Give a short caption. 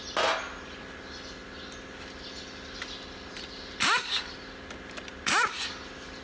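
Irregular metallic clinks and clanks of bolts and hand tools being handled in a steel parts tray on top of a diesel engine.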